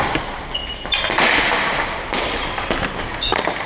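Ball hockey play in a gym: a run of sharp clacks and knocks from sticks and the ball, about eight in four seconds, each ringing briefly in the hall.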